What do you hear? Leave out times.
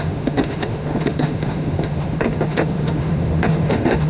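Scattered small clicks and taps of a screwdriver and small metal parts on a laptop motherboard while the heatsink screws are undone.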